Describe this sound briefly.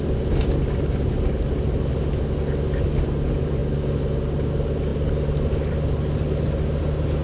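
Car engine and road noise heard from inside the cabin while driving: a steady low hum.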